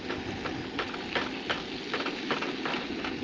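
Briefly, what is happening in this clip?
Ground beef sizzling and crackling in a skillet on a propane camp stove, with a spatula scraping the pan as it breaks up the meat.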